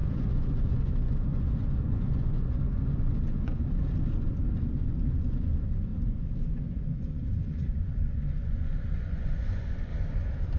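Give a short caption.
Vehicle driving along a paved highway.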